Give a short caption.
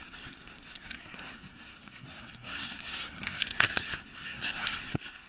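Grass blades and fur brushing and rustling against a GoPro strapped to a dog moving through long grass, in uneven swells with small crackles.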